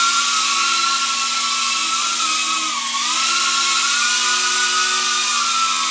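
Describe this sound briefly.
Tiny Whoop micro quadcopter's motors and propellers whining in flight, the pitch wavering up and down with the throttle.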